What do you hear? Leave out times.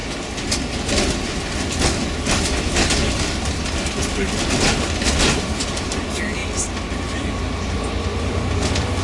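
Tour coach heard from inside the cabin while driving: a steady low engine and road rumble, with occasional sharp clicks and rattles.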